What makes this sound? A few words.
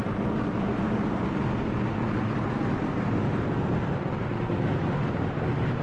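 firecrackers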